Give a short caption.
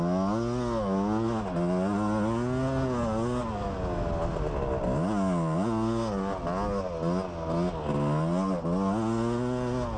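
Yamaha Tri-Z 250 three-wheeler's two-stroke single-cylinder engine being ridden hard, its revs rising and falling over and over as the throttle is worked.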